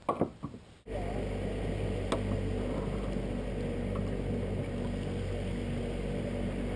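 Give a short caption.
A few light knocks and clicks.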